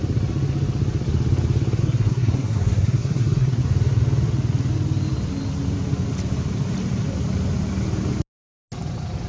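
A steady low engine rumble, like a motor vehicle running nearby, with faint rustling over it; it breaks off for a moment near the end.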